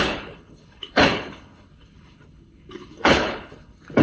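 Plastic water bottle being flipped and landing hard on a table, five sharp thuds: two about a second apart, a pause, then three more in quick succession.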